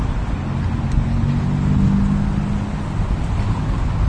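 Steady low rumble of road traffic, with a vehicle's engine hum swelling and fading about two seconds in.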